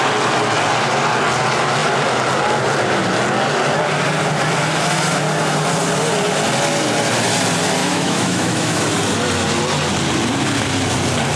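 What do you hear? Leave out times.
Dirt-track semi-late model race cars' V8 engines running hard under race power, a loud continuous roar whose pitch wavers up and down as the cars circle the track.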